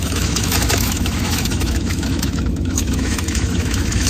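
Light crinkling of paper sandwich wrapping and small clicks of food being handled, heard mostly in the first second, over a steady low hum inside the car.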